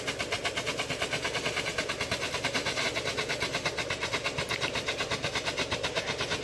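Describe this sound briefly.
A white hand-held strobe flare (SMOKE-X Hand-Flash) burning.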